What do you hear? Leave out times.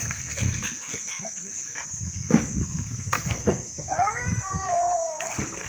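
Red clay bricks being unloaded from a pickup bed and dropped onto a pile, giving short, irregular clinks and knocks of brick on brick.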